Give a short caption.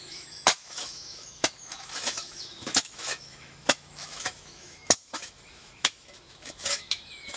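A metal spade chopping and digging into hard, stony soil.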